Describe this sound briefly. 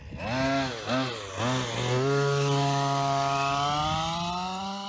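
1/5-scale HPI Baja RC car's 30.5cc two-stroke gasoline engine making two full-throttle runs, its buzz climbing steadily in pitch each time.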